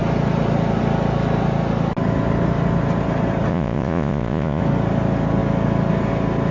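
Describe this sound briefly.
Riding lawn tractor's engine running steadily as the tractor is driven.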